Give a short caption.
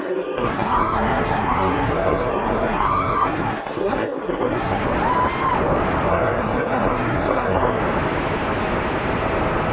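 A racing quadcopter's four brushless motors (Cobra CP 2207 2600 KV, HQ 5045 three-blade props) whine, their pitch sweeping up and down with throttle, over a loud rush of prop wash and air.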